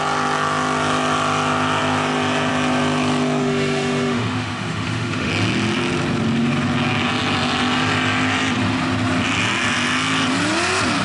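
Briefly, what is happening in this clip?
Mud truck engines revving hard, rising and falling in pitch as the trucks run through a mud bog.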